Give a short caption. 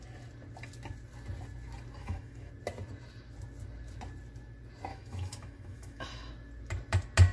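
Spatula scraping the inside of a tin can of sweetened condensed milk, with light scattered clicks and scrapes.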